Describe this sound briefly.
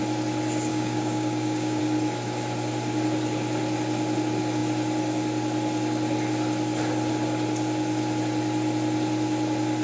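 Steady motor hum: a low drone with a few higher steady tones over it, unchanging throughout.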